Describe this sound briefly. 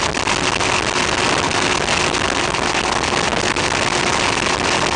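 Motorcycle cruising at a steady speed, heard from a camera on the bike: steady wind rush with a steady engine drone underneath. The camera's recording level was set slightly too high, so the sound is harsh and overdriven.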